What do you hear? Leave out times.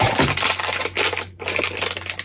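A cardboard blind box and the foil bag inside it being opened by hand.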